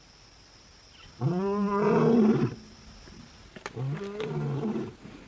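A lion calling twice: a loud call that rises and falls in pitch about a second in, then a shorter, weaker one about three and a half seconds in.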